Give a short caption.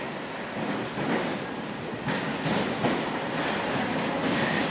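London Underground C stock train pulling out over pointwork.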